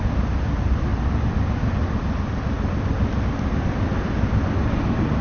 De Weteringschans/Frederiksplein, Amsterdam, The Netherlands - Fieldrecording for Improvising on Film: Fountain, traffic